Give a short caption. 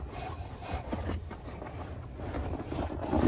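Rustling of padded clothing and a child's car seat as a toddler is strapped in, with a few soft knocks of handling, over a steady low rumble.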